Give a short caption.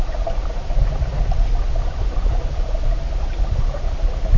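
Muffled underwater stream noise from a submerged camera: a steady low rumble of moving water with a faint crackle and a few light clicks.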